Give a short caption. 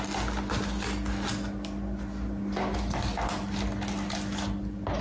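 Small zip-lock plastic bags of air-dry clay being handled and shuffled in a cardboard box: irregular soft crinkles and light taps, with a faint steady hum underneath.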